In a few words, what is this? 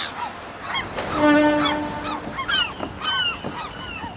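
seagull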